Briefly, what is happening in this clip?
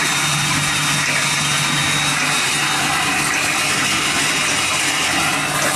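Roll mesh welding machine running.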